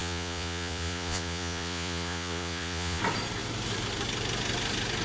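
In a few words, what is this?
road traffic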